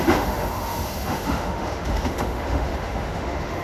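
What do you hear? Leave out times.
E233-1000 series electric commuter train running on the line, heard from inside the train.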